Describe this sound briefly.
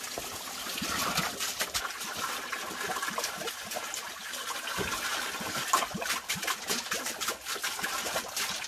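Water trickling and splashing steadily.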